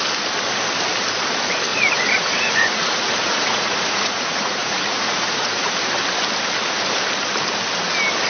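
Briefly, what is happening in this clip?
Waterfall rushing steadily into a pool, a constant even hiss of falling water.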